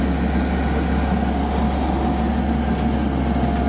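Steady low drone of a running boat engine, with a constant thin whine over it.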